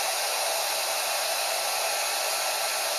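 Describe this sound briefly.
Heat gun running steadily, blowing hot air to shrink heat-shrink tubing onto motor wire leads: a loud, even rush of air with a faint steady whine.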